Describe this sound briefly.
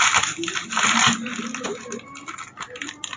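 Plastic packaging crinkling and rustling in irregular bursts as a small jewellery packet is handled and opened.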